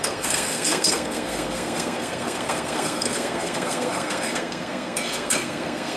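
A utensil clinking and scraping against a stainless steel saucepan while green pea cream sauce is stirred: a few sharp clinks about half a second in and another near the end, over a steady hiss.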